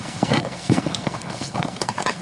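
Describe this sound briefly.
Gear being stuffed into a waterproof Ortlieb pannier: irregular rustling and scuffing of the bag's stiff fabric and its contents. There are sharp knocks.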